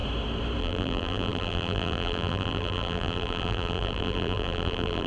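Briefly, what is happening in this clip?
2023 KTM 500 EXC-F single-cylinder four-stroke engine pulling away through the gears.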